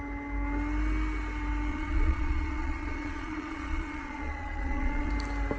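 A small motor running: a steady whirring hum, with a few held tones over a low rumble.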